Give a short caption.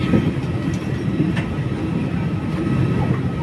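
Steady rumble and hum of an Airbus A320 cabin's ventilation on the ground.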